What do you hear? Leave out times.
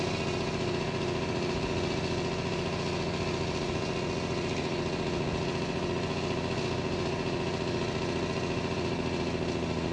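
Heavy diesel truck engine heard from inside the cab, running steadily while driving down a long hill, its pitch slowly sinking.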